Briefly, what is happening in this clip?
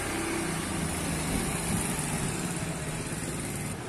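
Small motor scooter engines running steadily as scooters ride along a paved lane.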